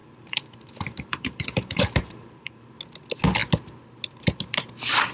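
Keystrokes on a computer keyboard, typing a search query in quick irregular runs. One heavier key click comes about three and a half seconds in, and a short hiss follows near the end.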